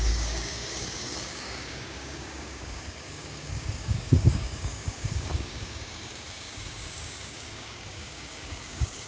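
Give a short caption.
Small homemade stationary live steam engine hissing steam steadily.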